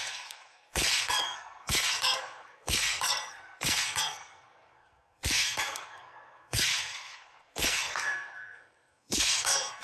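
A 14.5-inch mid-length AR-15 fitted with a YHM Turbo T2 suppressor firing about ten suppressed shots, roughly one a second with a short pause midway. Each shot leaves a brief ring from the steel targets downrange.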